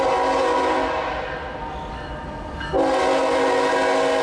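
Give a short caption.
CSX diesel freight locomotive sounding its multi-chime air horn.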